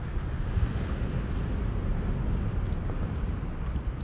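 Ocean surf: small waves washing steadily onto a beach, with no single wave standing out.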